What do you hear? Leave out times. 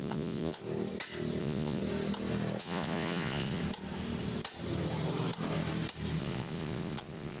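Steel rod used as a drift inside a Bajaj RE rear wheel hub, knocked down onto the bearing to drive it into place.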